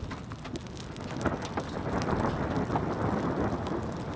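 Hail hitting a van's roof and windows, heard from inside the van: a dense scatter of sharp ticks over a steady rush of rain and wind, growing heavier about one and a half seconds in.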